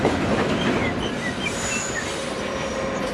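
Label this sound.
electric train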